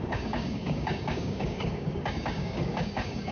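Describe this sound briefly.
Indian Railways push-pull Shatabdi Express, hauled by WAP-7 electric locomotives, running past at speed.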